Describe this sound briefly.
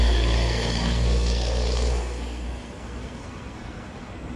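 A motor vehicle's engine passing by.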